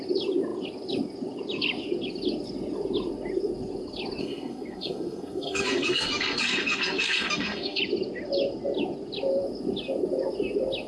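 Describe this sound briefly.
Dawn bird chorus of many short chirps.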